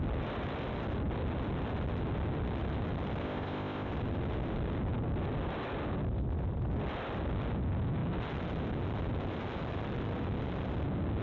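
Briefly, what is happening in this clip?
Loud, steady rush of airflow buffeting the microphone of a mini camera mounted on a flying-wing glider in flight.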